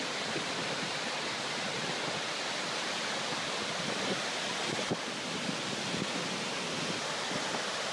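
Mountain waterfall pouring down a rock face: a steady, even rush of falling and cascading water. A few brief thumps cut through it about halfway and near the end.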